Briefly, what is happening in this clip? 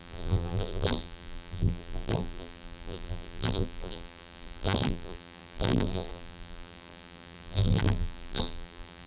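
A plastic toy race car cracking and snapping under the heels of red platform shoes, in a dozen or so irregular sharp knocks and cracks.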